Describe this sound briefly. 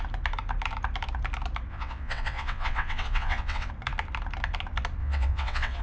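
Fast typing on an Idobao ID80 mechanical keyboard with Zeal Turquoise Tealio 65g linear switches, lubed with Krytox 205g0, under SA-profile ABS keycaps: a dense, continuous stream of keystroke clacks.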